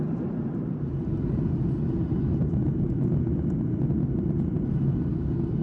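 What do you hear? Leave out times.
Jet airliner cabin noise by the wing.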